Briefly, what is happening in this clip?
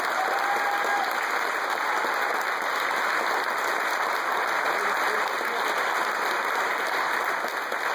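Audience applauding steadily in a large hall, with a few brief voices calling out over the clapping.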